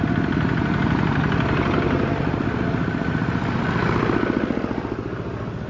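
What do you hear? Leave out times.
Tractor engine running steadily, its pitch swelling up and falling back several times as it is revved.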